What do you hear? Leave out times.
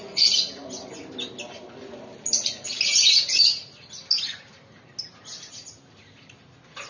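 Lovebirds chattering.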